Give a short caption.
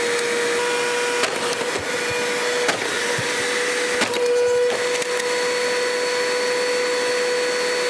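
Hoover Nano Lite upright vacuum cleaner's 12-amp motor switching on and whining up to a steady high pitch, running loudly with repeated sharp knocks and cracks.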